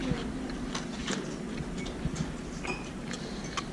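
A man chewing naan close to the microphone: soft, irregular mouth clicks over a low steady hum.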